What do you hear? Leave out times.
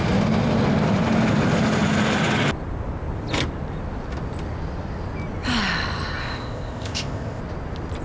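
A car driving.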